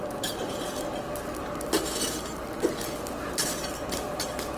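Steel ball bearing dropped onto the face of a 66 lb cast steel anvil and bouncing, a rebound test of how hard the face is. A few sharp metallic clinks, each with a short ring, come closer together as the ball settles.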